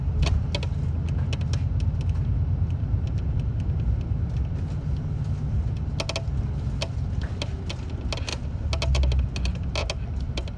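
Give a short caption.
A city bus driving, heard from inside.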